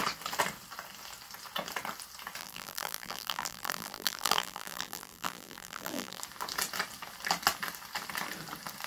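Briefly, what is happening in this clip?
Small fish frying in hot oil in a pan: a steady sizzle with dense, irregular crackling pops.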